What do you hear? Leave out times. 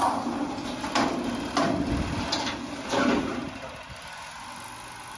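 A passing truck's engine fades away.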